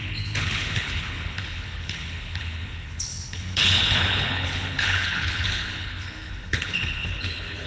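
A volleyball being struck during play in a large sports hall: a series of sharp slaps of the ball, each followed by the hall's echo. The loudest comes about three seconds in.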